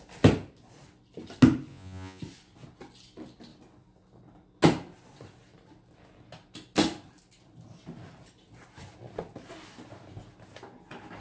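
Cardboard box being opened by hand: packing tape slit with a utility knife and the flaps pulled open, with four sharp rips or snaps and light cardboard rustling between them.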